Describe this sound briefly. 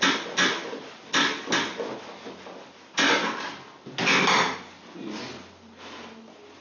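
About a dozen sharp knocks and cracks at irregular intervals during hands-on chiropractic treatment of the neck and shoulders.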